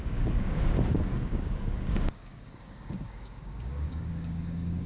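GMC pickup truck driving: rushing wind and road noise with a low rumble, cut off abruptly about one and a half seconds in. A quieter, steady engine hum then holds one pitch for the rest of the stretch.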